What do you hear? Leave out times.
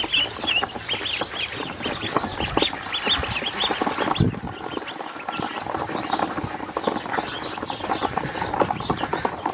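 A brood of ducklings peeping in quick, high-pitched runs while they peck feed from the bottom of a plastic tub, their bills clicking on the plastic.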